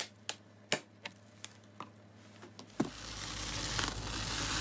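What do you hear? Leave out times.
Hands squeezing and kneading slime, with rapid crackling and popping as it is pressed.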